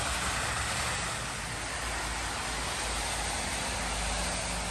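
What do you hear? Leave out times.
Motorway traffic on a wet road: a steady hiss of tyres on the soaked surface, with the low rumble of passing lorries and cars underneath.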